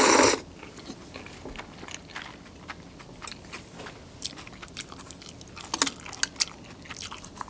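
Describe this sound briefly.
Close-miked eating: soft chewing of chashu pork and oil-dressed ramen noodles with many small wet clicks.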